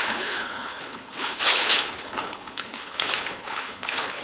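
Wrapping paper being torn and crumpled off a present, in irregular rustling bursts.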